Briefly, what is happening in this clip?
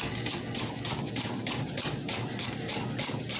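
Chef's knife slicing a cucumber into rounds on a wooden cutting board: a quick, even run of knife strikes against the board.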